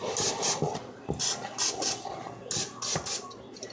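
Aerosol cooking spray hissing in a string of short squirts, about eight in four seconds, as it is sprayed onto a muffin pan to keep the muffins from sticking.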